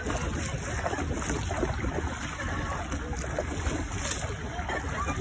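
Steady wind rumble on the microphone over water lapping, with irregular splashes of kayak paddles dipping into the water.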